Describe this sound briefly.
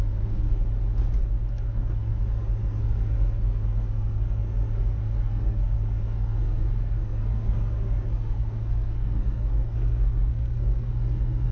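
A car driving on a road: steady engine and road rumble.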